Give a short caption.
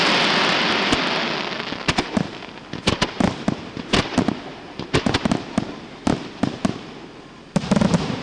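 Aerial firework shells bursting and crackling in a rapid barrage.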